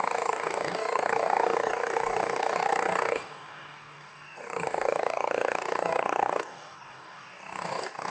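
Hilti heavy demolition breaker hammering its chisel into a concrete slab, in two runs of about three and two seconds with a pause between, then a shorter, quieter burst near the end.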